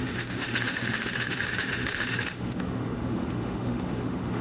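Strained cocktail trickling faintly from a copper shaker tin through a fine-mesh strainer into a coupe glass; the trickle fades about halfway through.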